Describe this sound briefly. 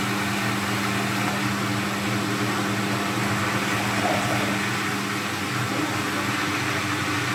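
Front-loading washing machine running on its spin setting: a steady motor hum and whir as the drum turns the load of laundry. The machine is working normally again after the repair.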